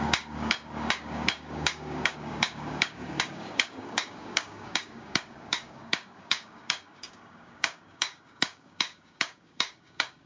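Hand hammer and sledgehammer striking in turn on a red-hot steel bar on an anvil, a steady run of blows about two and a half a second, each with a short metallic ring.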